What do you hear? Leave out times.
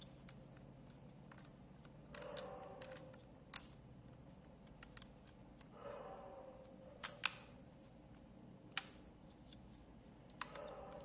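Scattered small sharp clicks and taps, a few louder than the rest, with soft handling rustles in between, as parts and connectors are pressed into the opened frame of a Redmi Note 7 Pro during reassembly.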